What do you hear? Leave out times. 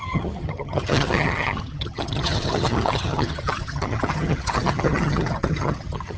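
Small fishing boat at sea: a steady low rumble of wind and water with irregular knocks and clatter on the hull.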